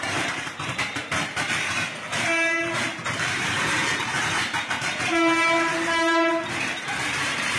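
Mumbai suburban EMU local train's horn sounding three short blasts as it pulls into the platform: one about two and a half seconds in, then two close together around six seconds in. A steady loud hiss runs underneath.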